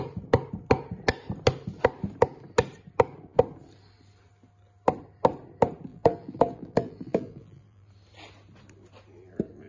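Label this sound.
hammer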